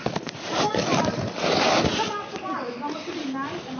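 Phone microphone being handled at close range: knocks and clicks, then a loud rushing rub about two seconds in, with faint children's voices near the end.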